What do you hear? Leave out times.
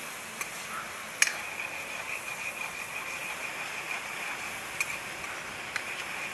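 Sliced onions and green chillies frying in oil in a wok over a wood fire: a steady sizzling hiss, with a few sharp clicks and crackles.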